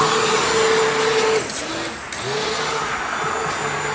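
Electric hand blender running in a bucket of blueberry soft-serve ice cream mix, a steady motor hum; it cuts out about one and a half seconds in and starts up again under a second later.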